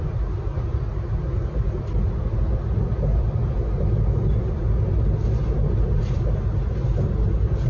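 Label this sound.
train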